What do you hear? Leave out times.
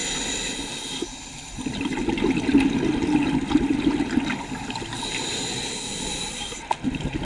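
Scuba regulator breathing underwater: a short hissing inhale.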